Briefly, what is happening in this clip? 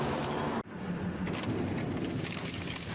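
Twin-shaft shredder with a steady motor hum, grinding a bicycle wheel's metal rim.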